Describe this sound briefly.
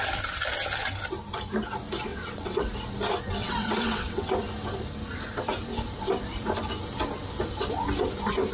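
A ladle stirring a thin milk mixture in an aluminium saucepan, with irregular light scrapes and taps against the bottom and sides of the pan.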